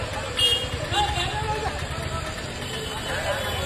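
Street noise at a crowded roadside: people talking and calling out over the steady low rumble of vehicle engines and traffic.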